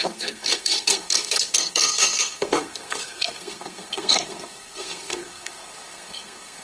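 A rapid run of dry clicks and ticks as a round mirror in its mount is turned by hand on its stand. The clicks are dense for about five seconds, then thin out, with one last click near the end.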